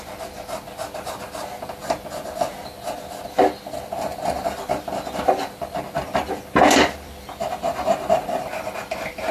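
Pencil scratching and rubbing as it traces around a paper template on a slab of ram's horn, in short irregular strokes. One brief, louder noise about six and a half seconds in.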